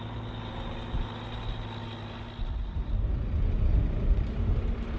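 Semi-truck diesel engine idling steadily, joined about three seconds in by strong gusts of wind buffeting the microphone.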